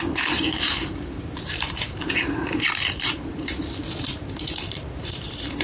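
Soft, intermittent rustling and crinkling as a skein of macrame cord is handled.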